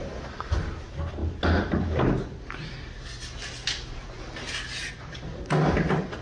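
Knocks or clunks: two about half a second apart around one and a half seconds in, and a third about five and a half seconds in.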